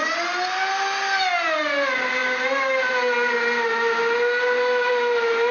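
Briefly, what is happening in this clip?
Compact router cutting a curved line through OSB sheathing. Its motor whine sags and wavers in pitch as it labours through the cut, rises again as the cut finishes.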